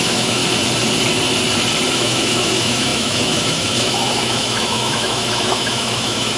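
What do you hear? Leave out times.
Cold water running from a tap into a plastic cup, a steady rushing hiss that cuts off abruptly when the tap is shut.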